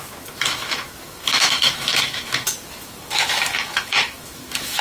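Scattered light clicks and small rattling taps, a few quick clusters of them, with one sharper click about four seconds in, like small objects being handled on a work table.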